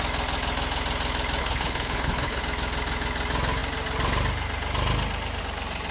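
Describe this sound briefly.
Ford 4610 tractor's three-cylinder diesel engine idling steadily.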